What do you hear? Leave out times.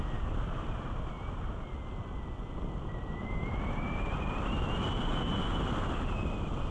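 Airflow rushing over an onboard camera on a Musger MG12a model glider in flight.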